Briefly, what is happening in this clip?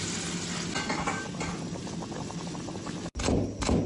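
Spicy broth boiling in a wok, with small wet splashes and drips as raw fish slices are slipped in one at a time.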